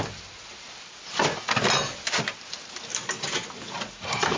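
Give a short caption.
Irregular metal clunks, knocks and scrapes as the loosened engine of a Honda Big Red 700 side-by-side is rocked, slid forward and levered by hand against its frame. The knocks come in uneven clusters with no steady rhythm.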